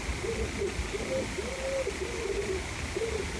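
A pigeon cooing faintly outside, a continuous run of soft, low, rounded coos.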